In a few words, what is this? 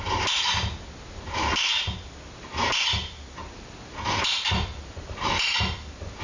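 knife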